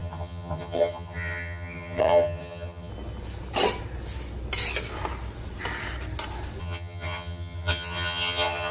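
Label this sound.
cooking utensils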